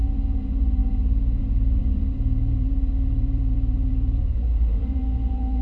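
Hyundai Robex 220-9A LC excavator's diesel engine and hydraulic pumps heard from inside the cab: a steady low engine drone with a hydraulic whine on top, which dips briefly about four and a half seconds in and comes back as the boom and bucket are worked to compact a trench.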